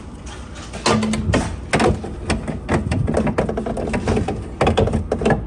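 Plastic clicks and knocks of a refrigerator water filter cartridge being handled and fitted into its housing. A sharp click with a brief squeak comes about a second in, then a run of irregular clicks and rattles.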